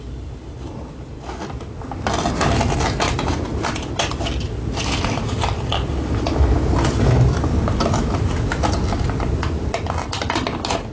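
Protective paper film being peeled off clear laser-cut acrylic panels: an irregular crackling, tearing rustle with scattered sharp clicks, starting about one and a half seconds in.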